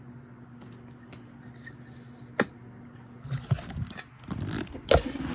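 Recording device being picked up and handled, giving knocks and rustling against the microphone. A single click comes just before three seconds in, the handling noise starts about half a second later, and the loudest thump comes about five seconds in, over a faint steady hum.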